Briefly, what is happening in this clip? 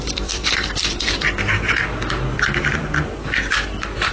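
Hard plastic toy parts clicking and tapping irregularly as a toy dump truck's yellow body is fitted onto its black chassis by hand.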